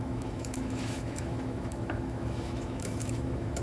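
A few faint, sharp clicks and taps as an iPhone 6 display ribbon-cable connector is lined up and pressed onto its socket on the logic board, over a faint steady hum.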